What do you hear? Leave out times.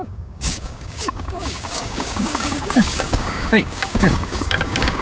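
Rustling and a run of sharp clicks and knocks as gear is handled in a fabric hunting blind, with a hand on the PBBA air shotgun and its braided air hose.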